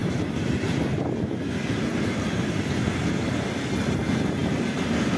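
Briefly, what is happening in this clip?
Loud, steady rolling noise of a long freight train of tank cars passing close by, their wheels running on the rails, with occasional knocks.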